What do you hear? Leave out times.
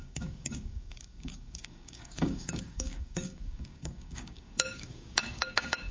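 Metal fork mashing avocado in a glass mixing bowl, clicking and scraping against the glass in irregular strokes.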